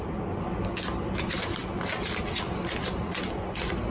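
A tarot deck shuffled by hand: a run of quick, irregular card snaps and riffles, starting about a second in.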